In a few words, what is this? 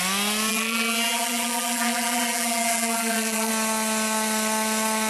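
palm sander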